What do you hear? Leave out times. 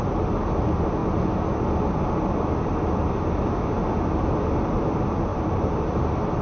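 Car cruising at highway speed: a steady low rumble of tyre, road and engine noise.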